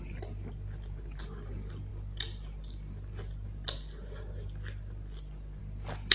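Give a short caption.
Close-miked chewing and biting of mutton curry eaten by hand, with many short wet clicks. A few sharper clicks stand out.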